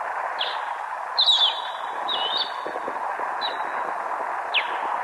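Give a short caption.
A bird of prey calling.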